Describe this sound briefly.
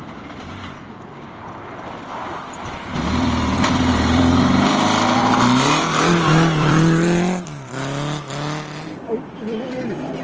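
Rally cars passing one after another at full throttle, engines revving hard with pitch climbing and dropping at each gear change and lift.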